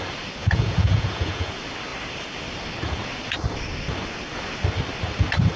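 Three faint, sharp mouse clicks, about a half, three and a half and five and a half seconds in, over near-silent room tone, with a few soft low knocks.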